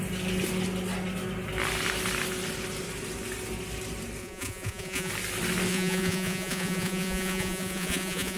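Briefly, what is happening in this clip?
Massey Ferguson 4707 tractor's diesel engine running steadily under load while its PTO-driven Baumalight CP572 brush cutter spins and shreds brush. Louder rushes of crashing, chewing noise come as it bites into the growth.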